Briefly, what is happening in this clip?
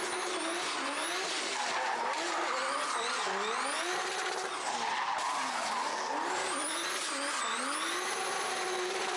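Drift car's engine revving hard and falling back again and again, with its tyres squealing and screeching through long sideways slides.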